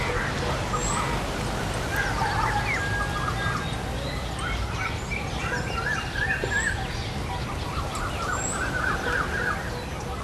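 Outdoor ambience of birds chirping and calling, with quick runs of repeated short notes in the second half and a few thin high chirps, over a steady low background rumble.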